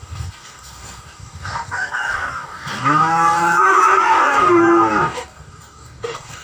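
A bovine in the pen moos once: one long, loud call of about two and a half seconds starting about two and a half seconds in, rising at the start and falling away at the end.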